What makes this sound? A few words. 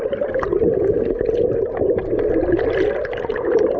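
river water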